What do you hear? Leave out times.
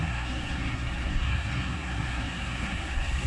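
Kobelco SK200 hydraulic excavator's diesel engine running steadily under digging load while it scoops a bucket of soil and lifts the boom, a continuous low drone.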